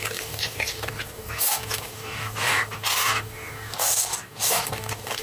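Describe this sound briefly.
Close-miked eating: chewing, slurping and wet mouth sounds, with scattered clicks and scrapes of chopsticks and a spoon against the dishes. A steady low electrical hum runs underneath.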